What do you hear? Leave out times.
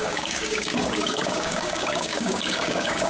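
Bathroom sink tap running while water is splashed onto the face by hand to re-wet the skin between shaving passes.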